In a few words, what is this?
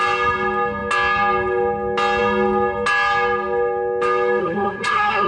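church bell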